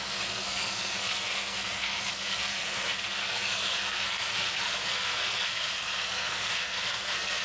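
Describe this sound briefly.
John Deere combine harvesting corn and unloading through its auger into a tractor-drawn grain cart running alongside: a loud, steady machinery noise with a hissing top and a low hum, no breaks.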